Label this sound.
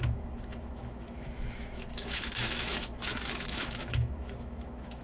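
card pack wrapper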